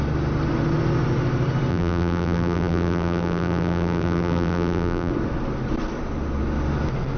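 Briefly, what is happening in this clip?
Heavy truck's diesel engine pulling hard.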